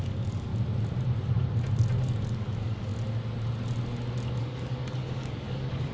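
Car engine and tyre noise heard from inside the cabin while driving on a wet track, a steady low drone. Faint patter and swishes of water and the running windscreen wipers sit on top.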